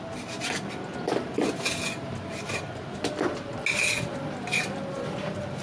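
Small metal carving tool scraping along grooves in wet cement render, in a run of short scratchy strokes with a few sharp clicks of metal on the surface in the first half. The strokes are the carving of joint lines to make the render look like natural stone.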